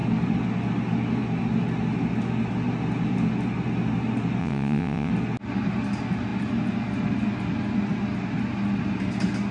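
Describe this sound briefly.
Steady engine and road noise of a car heard from inside the moving cabin.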